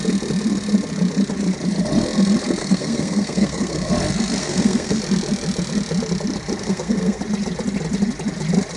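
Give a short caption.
Yamaha 4 hp two-stroke outboard motor running steadily while test-run in a barrel of water, its propeller churning and splashing the water.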